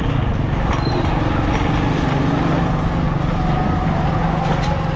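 Motorcycle engine running steadily as the bike rides along, its low note changing slightly about half a second in, with road and wind noise.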